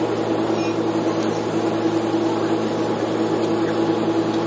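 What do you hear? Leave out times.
Steady mechanical hum with one strong held tone and a few lower tones beneath it, unchanging throughout.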